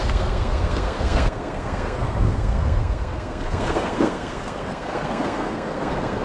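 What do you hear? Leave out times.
Strong wind buffeting the microphone over seawater washing and splashing around rocks.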